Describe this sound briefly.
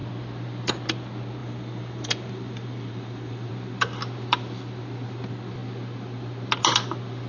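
Small metal parts of an SKS rifle clicking and tapping against each other and the wooden stock as they are handled and fitted.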